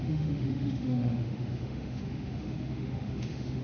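Steady low background hum and rumble, with a faint murmur in the first second.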